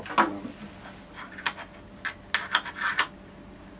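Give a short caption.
Short scraping and rubbing handling noises on a workbench.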